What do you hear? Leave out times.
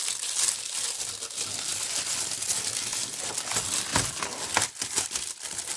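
Clear plastic wrapping crinkling and tearing as it is pulled off a bundle of white plastic Q-Snap frame tubes and connectors.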